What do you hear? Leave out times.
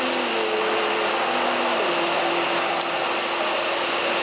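A CNC angle-head milling cutter cuts a curved groove in a large metal workpiece under flood coolant, giving a steady, loud spray-and-cutting noise with a constant hum.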